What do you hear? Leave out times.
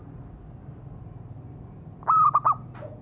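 Zebra dove cooing.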